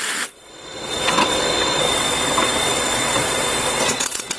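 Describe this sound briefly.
MIG welder laying weld beads on steel: a steady welding noise, broken off by four short pauses between runs.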